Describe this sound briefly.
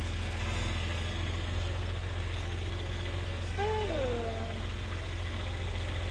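John Deere 4020 tractor engine running steadily while pulling an implement.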